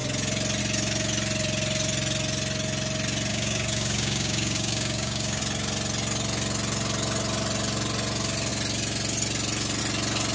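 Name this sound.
boat engine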